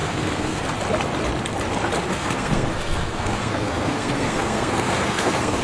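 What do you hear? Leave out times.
Calm sea waves lapping and washing in a steady, gentle wash of water.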